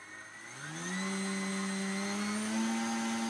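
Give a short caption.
Le Todar 2204 2300Kv brushless motor spinning a 6x4.5 HQ propeller on a thrust stand.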